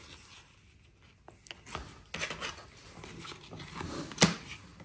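Baseball trading cards being thumbed through by hand, glossy cards sliding and rubbing against each other in a soft rustle that starts about two seconds in, with one sharp click near the end as a card snaps against the stack.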